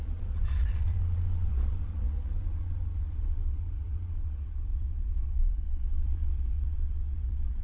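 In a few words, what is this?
car engine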